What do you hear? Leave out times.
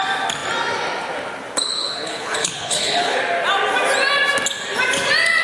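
Basketball game sounds in a large gym: the ball bouncing on the hardwood court among frequent short knocks, with players, coaches and spectators shouting and calling out, echoing in the hall.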